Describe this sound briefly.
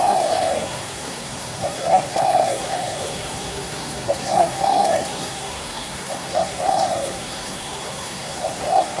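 Spotted dove cooing over and over.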